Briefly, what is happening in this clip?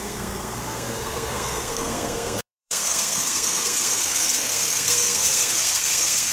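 N-gauge model trains running on the layout track, a steady rolling hiss of small wheels on the rails.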